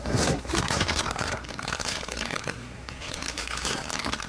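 Plastic MRE ration pouches crinkling and rustling as they are handled and torn open, with a brief quieter lull about three seconds in.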